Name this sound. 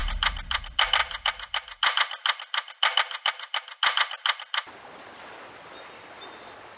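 camera shutter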